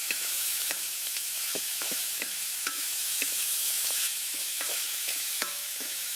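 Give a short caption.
Chopped chicken sizzling as it is stir-fried in a large metal wok, with a wooden spatula scraping and clicking against the pan many times.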